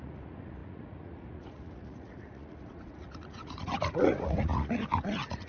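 A Norwegian Elkhound gives a quick run of short whimpers and pants, starting about three and a half seconds in, over steady low background noise.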